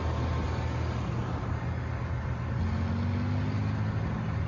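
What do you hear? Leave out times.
Old farm tractor engines running steadily as the tractors drive along the road, a loud low engine note.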